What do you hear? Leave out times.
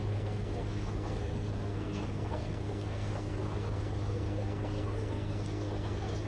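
A boat's engine running with a steady low drone and a few overtones, joined by faint voices of people.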